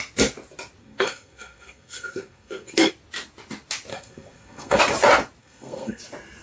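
Handling noise as a pyrography micro skew tip is fetched for the second pen: a series of sharp clicks and light knocks of small hard items, with a longer rustle about five seconds in.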